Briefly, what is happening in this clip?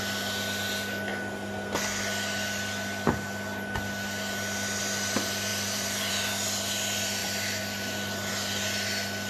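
AEG Öko Vampyr canister vacuum cleaner running steadily, a high motor whine over the rush of suction as the nozzle rubs across a carpet mat.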